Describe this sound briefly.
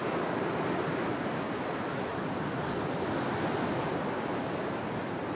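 Small ocean surf breaking and washing up a sandy beach.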